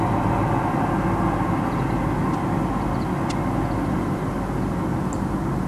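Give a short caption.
Boeing 747-400F's four jet engines at low taxi thrust: a steady rumble.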